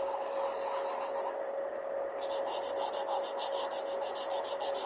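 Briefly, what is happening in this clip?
Pencil scratching on drawing paper in quick, repeated sketching strokes, in two spells.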